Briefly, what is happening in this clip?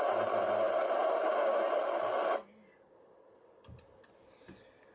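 Amateur radio voice transmissions relayed through the International Space Station's FM repeater, heard over the receiver as thin, noisy, band-limited speech. Four transmissions switch on and off abruptly as stations key up and drop off, with short quiet gaps between them.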